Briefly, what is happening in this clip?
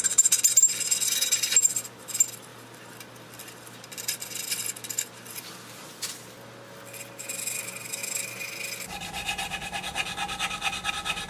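Woodturning on a snakewood bowl spinning on a lathe.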